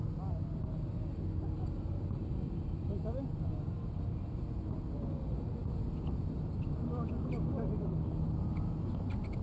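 A basketball bouncing on an outdoor hard court, heard as a handful of sharp, irregularly spaced thumps, the loudest near the end. Faint voices and a steady low hum lie underneath.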